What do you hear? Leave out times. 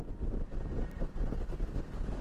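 Gusty sea wind, up to about 22 mph, buffeting the microphone in a loud, uneven rumble. Under it, waves wash in around the pier pilings.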